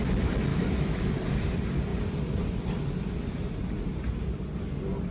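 Loud, steady low rumble with no distinct impacts, easing slightly in the last couple of seconds.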